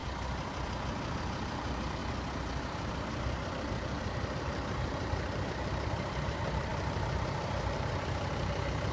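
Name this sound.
diesel car engine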